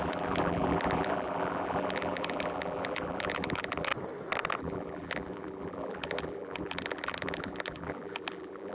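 Mountain bike rolling over a dirt and gravel trail: a steady rush of tyre and wind noise with frequent sharp clicks and rattles as the bike jolts over bumps. The rush eases toward the end.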